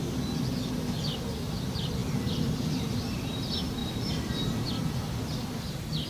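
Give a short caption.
Small birds chirping over and over in short, high chirps, against a steady low background din.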